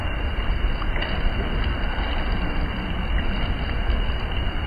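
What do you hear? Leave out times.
Pot of tilapia-paste-stuffed bitter melon soup boiling, a steady bubbling.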